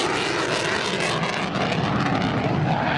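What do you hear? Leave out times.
McDonnell Douglas F-15 Eagle's twin jet engines running in afterburner during a flyby, a loud continuous roar with sweeping rise-and-fall tones as the jet passes.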